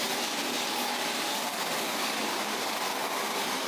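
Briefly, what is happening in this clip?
Bolanke rollover car wash machine running, its big rotating brushes working over a car with a steady hiss of water spray. A low motor hum comes and goes, and there are a few louder bursts of hiss.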